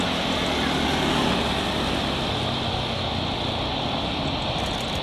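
Boeing 747-400F freighter on final approach, heard at a distance as a steady jet-engine noise with a faint low hum and no sudden changes.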